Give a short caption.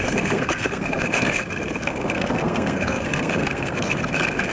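Wind buffeting the microphone of a kite-lifted camera rig, a loud rushing that swells and dips with the gusts, with a steady high whine running through it.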